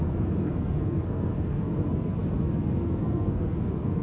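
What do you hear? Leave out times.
Steady cabin noise inside an Airbus A380 in flight: an even, low rush of engines and airflow that does not change.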